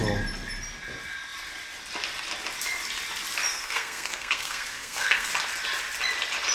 between natura morta and laterna magica - between natura morta and lanterna magica
April 12th, 9pm TOTAL artspace, Lenaustr.5
Seiji Morimoto & Francesco Cavaliere
expect a different setting
in fact the space will be dressed up a bit in order to achieve
something ... between natura morta and lanterna magica.
Berlin, Germany